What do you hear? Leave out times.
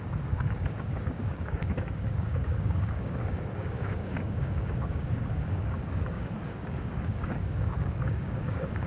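Wind buffeting the microphone of a 360 camera riding along on a moving electric unicycle: a steady low rumble, with a thin steady high whine above it.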